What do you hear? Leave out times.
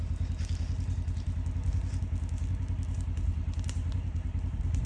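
A drip torch's flame and dry leaf litter crackling and rustling as the leaves are lit.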